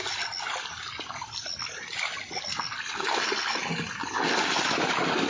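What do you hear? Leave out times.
Water splashing and sloshing as live fish thrash in a cast net held in shallow water and are picked out by hand.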